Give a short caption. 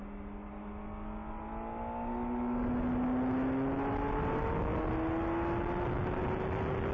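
Suzuki GSX-R750 K4 inline-four engine heard from on board at high revs, over heavy wind noise.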